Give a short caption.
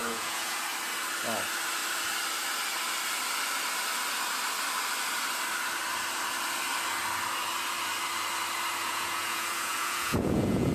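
Nova NHP 8100 1200-watt hair dryer, its casing opened, running on mains power: a steady rushing blow of air over a faint steady hum from its small DC motor and fan.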